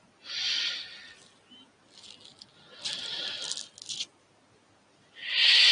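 Breathy, hissing vocal noises from a person close to the microphone, three bursts of about a second each, the last and loudest just before speech resumes.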